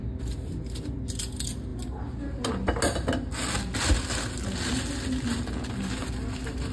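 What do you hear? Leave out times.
Light clinks and knocks of sandwich makings being handled on a hard counter: jar, lid and knife.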